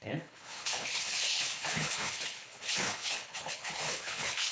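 A dog sliding on her back across a laminate floor, a brushing hiss lasting about a second and a half, followed by dogs' claws clicking and scrabbling on the laminate with a few brief low dog noises.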